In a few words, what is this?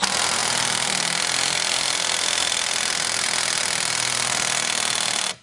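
impact wrench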